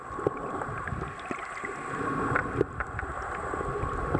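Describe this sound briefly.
Underwater sound picked up by a camera.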